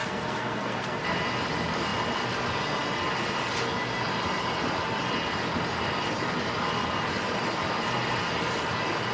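Steady mechanical drone of a workshop machine running, with a faint whine of steady tones over a broad noise. It steps up slightly about a second in.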